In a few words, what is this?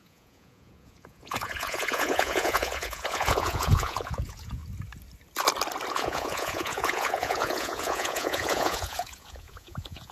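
water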